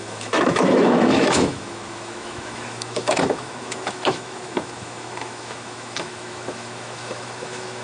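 Sliding side door of a Citroen Berlingo van rolled shut along its runner for about a second, ending in a bang, followed by a few lighter clicks and knocks from the door hardware.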